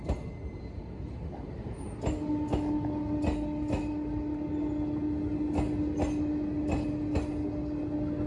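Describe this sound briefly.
ICF passenger coaches rolling past, their wheels clicking over the rail joints in quick groups over a steady rumble.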